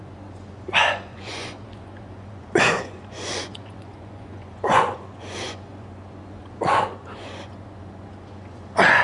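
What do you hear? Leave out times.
A man breathing out hard with each rep of a set of triceps dips.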